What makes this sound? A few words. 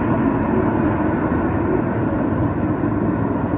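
city traffic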